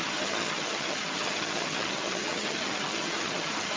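Peanut peeling machine running: a loud, steady rushing rattle of peanut kernels tumbling through it, with a faint low hum under it.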